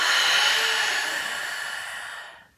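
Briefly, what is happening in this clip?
A woman breathing hard, close to the microphone, paced to a Pilates reverse ab curl. There is a short breath.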